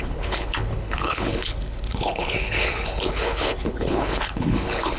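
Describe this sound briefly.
Close-miked chewing and wet mouth smacking of a person eating rice and egg curry by hand, with many small sharp clicks.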